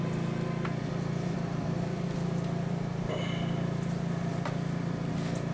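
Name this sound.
motor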